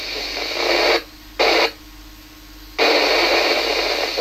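FM receiver hiss from a Yaesu amateur radio tuned to the ISS downlink on 143.625 MHz, heard between transmissions. The hiss cuts out abruptly about a second in, returns for a short burst, goes quiet, and comes back suddenly about three seconds in.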